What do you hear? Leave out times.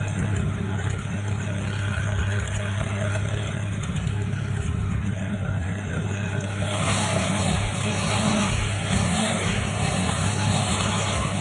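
A compact track loader's engine runs steadily throughout.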